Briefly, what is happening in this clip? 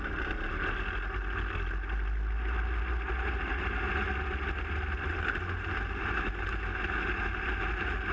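Dirt-track race car's engine running at speed, heard from inside the cockpit as a loud, steady low rumble.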